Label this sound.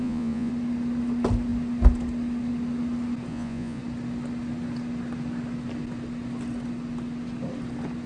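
machine hum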